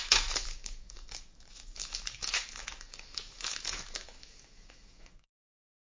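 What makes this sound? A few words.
card pack wrapper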